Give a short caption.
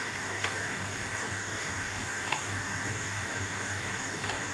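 A faint steady hiss, with a few soft taps and rustles from hands folding thin yufka pastry sheets on a wooden board.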